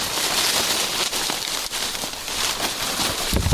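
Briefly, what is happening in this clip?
Dry corn stalks and leaves rustling and crackling as people push through a standing cornfield on foot, with footsteps.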